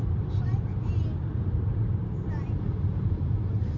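Steady road and engine noise heard inside the cabin of a car cruising at highway speed: a constant low rumble of tyres and engine.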